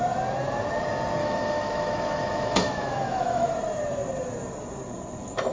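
Three-phase electric motor run by a variable speed drive: its whine rises in pitch as the drive ramps it up to speed, holds steady, then after a click of the stop push button about three seconds in falls away as the drive ramps the motor down to a stop.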